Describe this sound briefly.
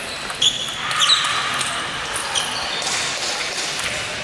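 Table tennis ball being hit by bats and bouncing on the table in a short rally.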